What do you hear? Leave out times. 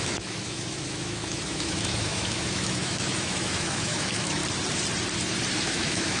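Hail mixed with rain falling on a street, a steady dense hiss of pellets striking pavement and parked cars.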